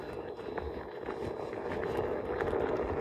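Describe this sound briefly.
Steady propeller hum of a small camera drone, with a low rumble underneath that rises and falls.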